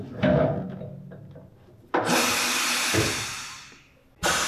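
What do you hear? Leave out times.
Shoe-repair bench work: a series of knocks and taps.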